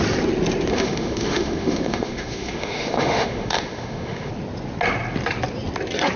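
Inline skate wheels rolling on asphalt, then a handful of sharp clacks of a street hockey stick striking the ball and the pavement.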